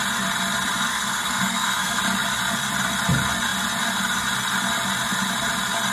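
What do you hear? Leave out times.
Bathroom faucet running steadily into the sink, a constant hiss over a low hum.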